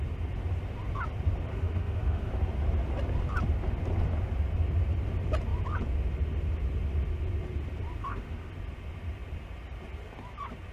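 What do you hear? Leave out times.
Car's low rumble of engine and tyres driving on snow.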